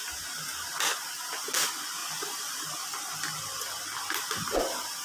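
Sharp clicks about a half and one and a half seconds in, then a few softer knocks near the middle, over a faint steady hiss.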